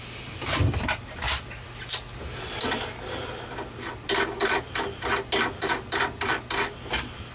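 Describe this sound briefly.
Scattered light clicks, taps and rubbing as a wooden propeller is fitted back onto an RC plane's brushless motor by hand.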